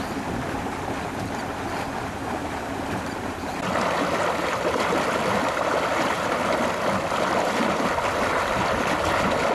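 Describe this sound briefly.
A full-size Chevrolet pickup drives through deep floodwater, its spray hissing loudly over the low hum of its engine.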